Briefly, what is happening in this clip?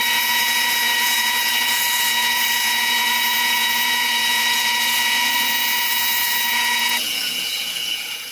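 Bandsaw running and cutting through thick wood, a steady high whine.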